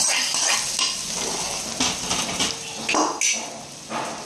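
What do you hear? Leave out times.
Sambar being tempered.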